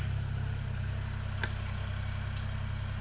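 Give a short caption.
Kubota KX040-4 mini-excavator's diesel engine running steadily under working load while it digs a trench.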